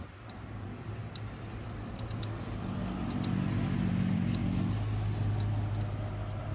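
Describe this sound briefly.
Street traffic.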